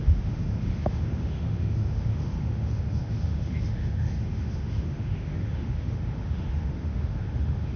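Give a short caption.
Evening outdoor ambience.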